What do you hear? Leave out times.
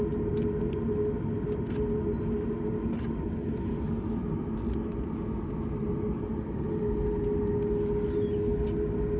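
Cabin noise inside a Boeing 737 MAX 9 taxiing, its CFM LEAP-1B engines running at taxi power.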